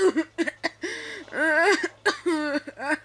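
A boy's voice crying out and wailing in distress: several high-pitched, wavering cries with short gaps between them, over a faint steady hum.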